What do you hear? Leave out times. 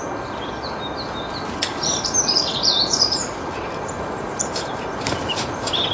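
Small garden songbirds singing and chirping in several bursts of quick high notes and trills, with quieter gaps between.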